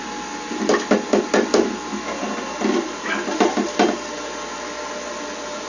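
Jack LaLanne centrifugal juicer motor running steadily with a constant hum. Two bursts of sharp knocking and clattering, about half a second in and again near the middle, come as fruit is pushed down the feed chute into the spinning cutter.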